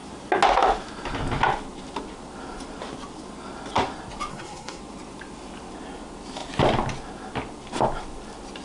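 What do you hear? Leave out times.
A knife chopping through a rolled log of apple-filled dough.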